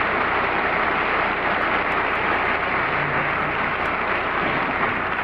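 Studio audience applauding steadily, beginning to die away near the end.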